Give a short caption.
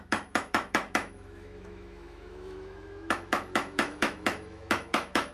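Cast iron hammerhead striking a nail into a block of wood with quick, repeated blows.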